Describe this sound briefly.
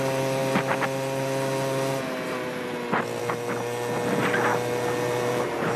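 Go-Ped gas scooter's small two-stroke engine running at a steady speed under way, its pitch shifting slightly a few times, with scattered knocks and rattles.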